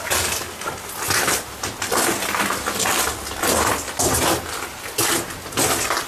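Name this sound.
footsteps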